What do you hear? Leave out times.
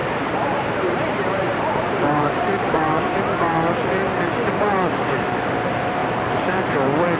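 Widebanded Cobra 2000 base-station CB radio receiving skip on channel 28: loud static hiss with faint, garbled overlapping voices of distant stations. Steady whistling tones from clashing carriers come and go.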